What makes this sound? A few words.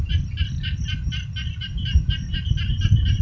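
frog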